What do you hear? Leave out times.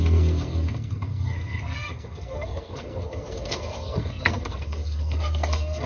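Chickens clucking and calling, with scattered clicks, over a steady low hum.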